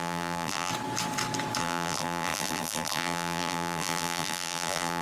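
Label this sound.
handling noise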